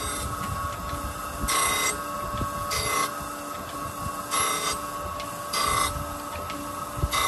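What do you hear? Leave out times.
Okamoto Accugar 124N hydraulic surface grinder running with a steady hum.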